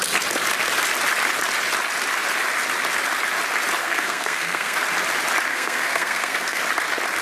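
A large audience applauding: dense, steady clapping that breaks out suddenly and keeps going.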